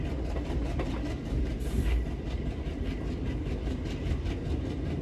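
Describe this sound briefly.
Running noise of ICF passenger coaches on the rails: a steady rumble with rhythmic wheel clatter.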